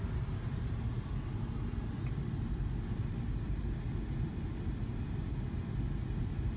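Steady low rumble of road and engine noise inside the cabin of a moving Volvo car.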